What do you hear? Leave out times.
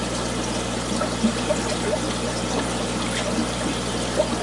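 Aquarium filter running: water trickling and bubbling continuously over a steady low hum.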